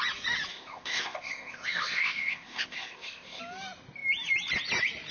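Captive nanday parakeets and other conures squawking: many short, harsh, pitch-bending calls overlap, some of them loud, and the calls thin out near the end.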